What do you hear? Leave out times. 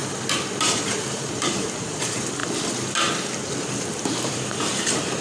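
A metal spoon stirring a thick vegetable stew in a stainless steel pot, over a steady sizzle from the pot.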